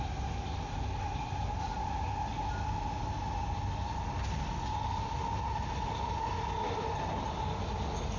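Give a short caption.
Inside the carriage of an SMRT C151B metro train running between stations: a steady rumble of wheels on track, with the traction motors' whine climbing steadily in pitch for most of the stretch as the train gathers speed.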